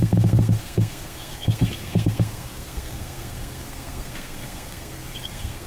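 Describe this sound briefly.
Bull elk grunting.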